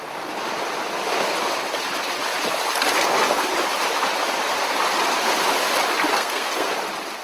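Ocean surf rushing and churning over rocks, a steady washing noise that fades out near the end.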